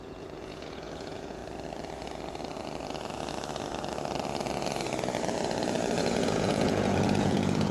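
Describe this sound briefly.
Twin DLE 30 single-cylinder two-stroke petrol engines of a large RC twin-engine plane running in flight, with a buzzing, chainsaw-like note.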